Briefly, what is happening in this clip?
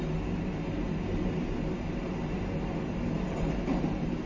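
KA Kaligung passenger train running along the line: a steady rumble of wheels on rail, with a few sharp ticks now and then.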